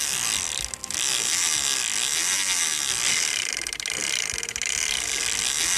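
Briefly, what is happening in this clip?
Big-game fishing reel's spool spinning freely as line pays out, its clicker ratchet giving a fast continuous buzz.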